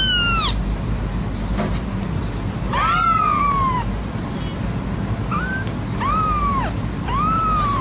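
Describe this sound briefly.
Very young kittens mewing.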